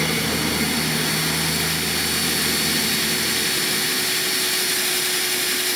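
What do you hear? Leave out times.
Cordless drill with a twist bit boring a starter hole through a van's steel roof.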